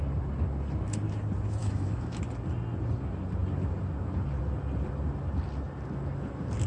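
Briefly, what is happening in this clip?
Car moving slowly, a steady low engine and road rumble heard from inside the car, with scattered faint ticks and clicks over it.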